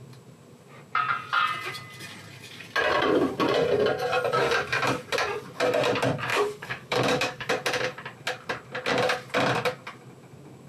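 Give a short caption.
Gloved hands turning a clear plastic 20-inch whole-house filter housing onto its threaded cap.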